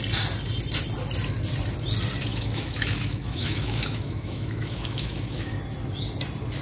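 Water poured onto garden plants and soil, splashing and trickling, with a few short rising bird chirps.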